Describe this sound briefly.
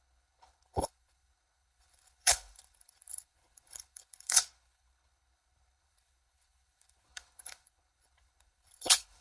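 Hands working a plastic alignment frame and protective film onto a smartphone: a few sharp plastic clicks and snaps spread apart.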